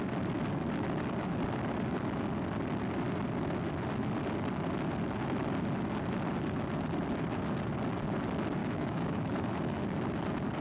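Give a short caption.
Loud, steady wind rush on the microphone over the running engine and tyre noise of a Honda ST1300 Pan European V4 motorcycle cruising at a steady speed.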